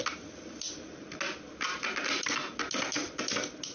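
Two Beyblade spinning tops, Slash Valkyrie and a fake Emperor Forneus, spinning in a plastic stadium with a steady whir. They clatter against each other and the stadium wall in quick, irregular clicks.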